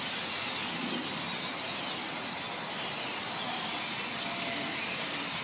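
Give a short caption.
A huge flock of common starlings in a murmuration.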